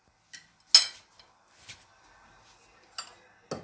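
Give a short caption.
Wooden chopsticks knocking against a stainless steel mixing bowl and dishes clinking on the counter: a handful of separate clinks and knocks.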